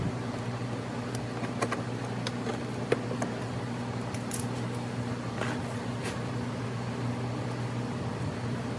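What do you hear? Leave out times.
Steady mechanical hum, like a shop fan, under a few sharp clicks and taps of plastic wheel-well liner parts being handled and fitted.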